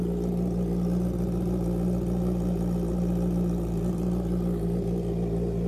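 Honda CB650R's inline-four engine idling steadily through a Drift Xaust aftermarket full exhaust system while warming up after a cold start.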